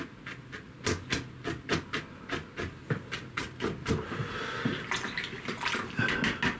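Paintbrush dabbing and flicking acrylic paint onto gessoed paper, laying in weedy foreground marks: a quick irregular run of sharp little taps with some brushing scrapes, the taps coming thickest near the end.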